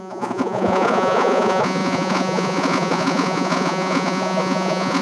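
Countertop blender running, blending chopped raw beets, eggs, sugar and oil into cake batter. About a second in it grows louder and rougher as the pieces are chopped, then from about two seconds in it runs evenly on the smooth purée.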